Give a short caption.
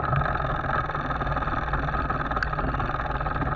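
MZ two-stroke motorcycle engine running steadily at low revs as the bike is ridden slowly, heard from a handlebar-mounted camera.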